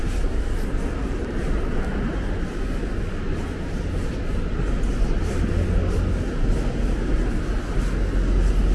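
Steady low rumble and hum of an Underground station ticket hall, with no distinct events standing out.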